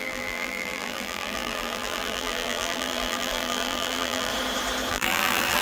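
Krups stand mixer running steadily, its whisk beating egg white in a steel bowl into foam. About five seconds in the sound abruptly steps up louder.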